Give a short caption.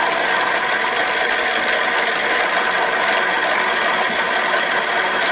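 Milling machine running an end mill through an aluminum block, a steady machine whine with many tones.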